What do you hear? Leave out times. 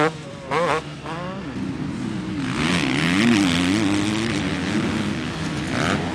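Motocross bikes racing on a dirt track, their engines revving up and dropping off again and again as the riders accelerate out of corners and back off into them.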